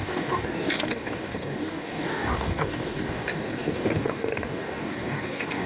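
Steady rushing noise of the river over the stones, with a few sharp clicks of stones knocking together.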